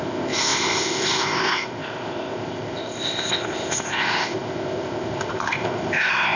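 A person sniffing hard through the nose while using a nasal spray, three long sniffs about two seconds apart, over a steady low hum.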